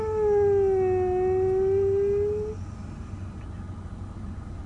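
Husky howling one long held note that sags a little in pitch and stops about two and a half seconds in, then a low steady hum. The dog is groggy and coming round from anesthesia.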